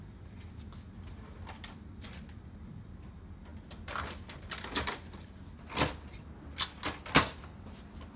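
A string of sharp plastic clicks and knocks from an HP LaserJet P3015 laser printer as its toner cartridge door is opened, the parts inside are handled, and the door is pushed shut. The clicks start about three and a half seconds in, and the loudest snap comes about seven seconds in.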